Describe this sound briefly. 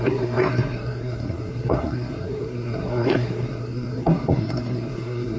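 A shrink-wrapped plastic DVD case being handled and turned over on a countertop: about half a dozen light taps and clicks, over a steady low hum.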